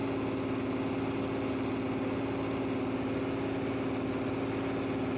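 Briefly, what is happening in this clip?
Arbos 125 combine harvester's Perkins six-cylinder diesel running steadily with its threshing gear and unloading auger, grain pouring into a trailer.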